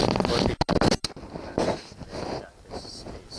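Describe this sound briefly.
Hard plastic parts of a ride-on toy being handled and worked loose by hand, making irregular scraping, clicking and knocking with a few sharper knocks.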